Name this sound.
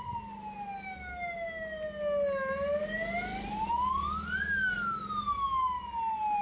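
siren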